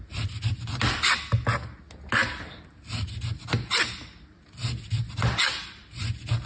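Kitchen knife cutting the peel off an orange on a plastic cutting board: a series of short slicing scrapes through the rind about every second or so, several ending in a sharp tap of the blade on the board.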